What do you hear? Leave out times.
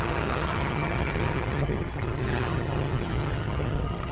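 Wind and road noise on a handlebar camera's microphone as a bicycle rides down a street, with motorcycles and cars passing.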